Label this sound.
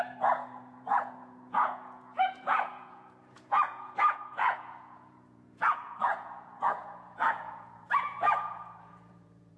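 dog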